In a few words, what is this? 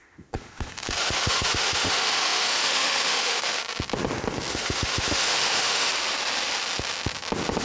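fireworks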